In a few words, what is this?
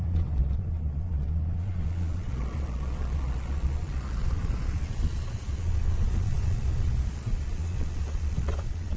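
car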